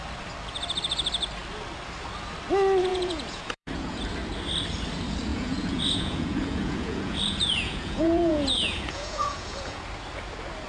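Deep hoots of an eagle-owl, one about two and a half seconds in and another about seven and a half seconds in, each rising and falling briefly. Small birds add a short rapid high trill about half a second in, and brief high chirps and falling whistles in between.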